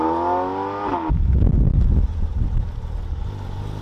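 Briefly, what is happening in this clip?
Performance cars accelerating hard away one after another, among them a Ferrari 488 V8 and a Porsche 911 GT3 flat-six. Each engine revs up through the gears in rising sweeps that drop back at every shift, and the sound cuts abruptly from one car to the next.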